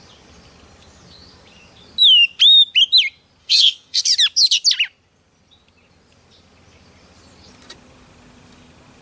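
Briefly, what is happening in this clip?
Female oriental magpie-robin singing: two bouts of rapid, loud whistled notes, sweeps and chirps.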